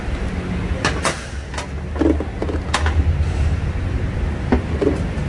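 A handful of sharp knocks and clinks, two close together about a second in and a few more scattered after, over a steady low hum: workshop handling noise as a mechanic works on a machine.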